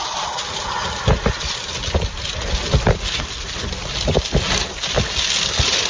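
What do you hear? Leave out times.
Strong thunderstorm winds gusting against a stopped car, in repeated buffets with a heavy low rumble of wind on the microphone and rain blowing across the car.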